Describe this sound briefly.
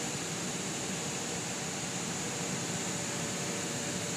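Large Cummins generator sets running in an enclosed generator room: a loud, steady machine drone with hum tones and a strong hiss, unchanging throughout.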